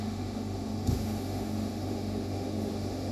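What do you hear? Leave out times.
Steady low machine hum from a lampworking torch set-up.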